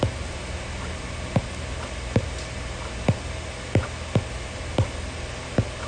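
Fingertip taps on an iPad touchscreen while typing a number on the on-screen keyboard: about eight faint separate taps, irregularly spaced, roughly one every three-quarters of a second.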